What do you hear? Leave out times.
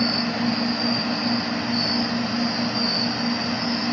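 Evening insect chorus: a high, pulsing chirr that goes on without a break, over a steady low drone.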